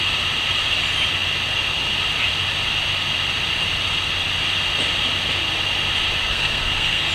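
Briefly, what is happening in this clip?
Steady outdoor background of low hum and hiss, like distant traffic, with a few faint, high, short chirps from small garden birds.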